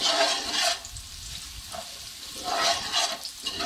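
Slotted metal spoon stirring and scraping browned onions, curry leaves, cloves and cumin sizzling in hot ghee in a metal pot, in two bursts of stirring, the second about two and a half seconds in.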